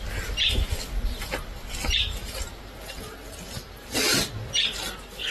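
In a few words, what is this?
bird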